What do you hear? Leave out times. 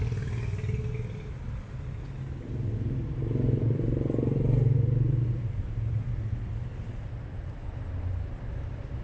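City street traffic.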